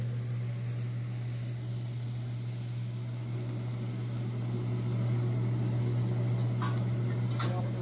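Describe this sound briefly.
Food sizzling on a flat-top teppanyaki griddle as a hibachi chef stirs and turns it with metal spatulas.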